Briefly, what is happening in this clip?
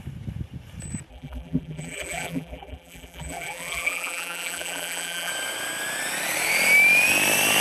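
LaHeli Sniper radio-controlled model helicopter spooling up: after a couple of short beeps.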